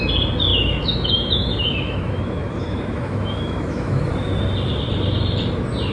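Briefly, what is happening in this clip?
A small songbird singing in three bouts of quick, high chirps over a steady background hum.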